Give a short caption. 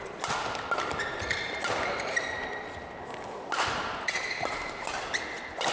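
Badminton doubles rally: a quick, irregular series of sharp racket strikes on the shuttlecock, with short high squeaks of shoe soles on the court between them.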